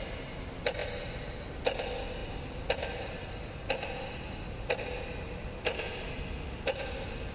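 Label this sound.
clock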